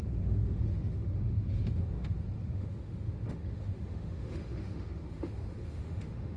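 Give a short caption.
Car driving along a road, heard from inside the cabin: steady low engine and tyre rumble, with a few faint clicks.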